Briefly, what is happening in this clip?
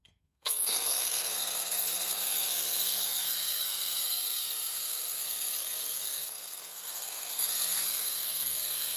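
Angle grinder with a cut-off wheel cutting through steel tubing: a loud, steady grinding hiss over the motor's low, even tone.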